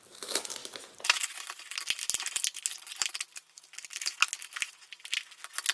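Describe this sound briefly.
Crinkling, tearing and rustling from hands cutting up an old tube-shaped pinhole camera and working inside a tap shoe, with frequent sharp clicks.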